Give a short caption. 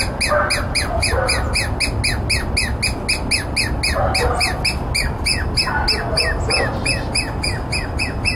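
Douglas squirrel giving its alarm call.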